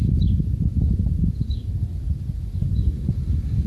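Distant thunder rumbling, swelling in the first second and rolling on with crackles, with a few faint bird chirps.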